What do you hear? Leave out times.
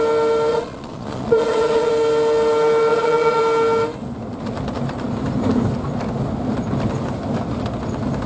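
Alco WDM-3D diesel locomotive's horn heard from inside the cab at speed, over the steady running noise of the diesel engine and wheels on track.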